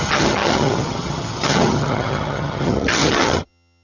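Five or so sudden clunks and slams from pickup trucks being loaded into autorack rail cars, over a low rumble, then the sound cuts off abruptly.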